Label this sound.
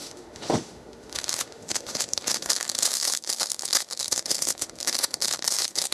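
plastic wrapper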